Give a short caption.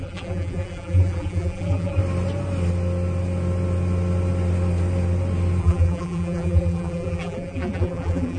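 Komatsu PC200 excavator's diesel engine running steadily with a high tone over its low hum, as the bucket smooths a mud spoil bank.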